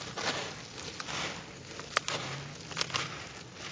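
Soaked block of red dirt crumbling between fingers in muddy water: gritty crunching and crackling, with several sharp cracks as chunks break away.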